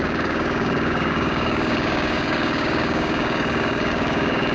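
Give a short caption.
Wooden motorboat's engine running steadily with the boat under way, a constant even drone.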